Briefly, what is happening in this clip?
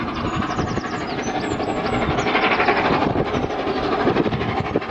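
Peppercorn A1 Pacific steam locomotive 60163 Tornado approaching with its train, the noise of the working engine and train building steadily louder.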